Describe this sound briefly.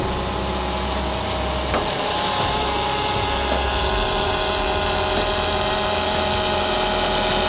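SwellPro FD3 fishing drone's four propellers whining steadily in flight as it carries a bait on its release line.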